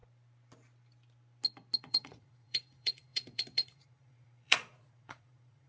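Sharp button clicks: a quick run of about eight over two seconds, each with a short high ring. One louder click follows about four and a half seconds in, then a faint one.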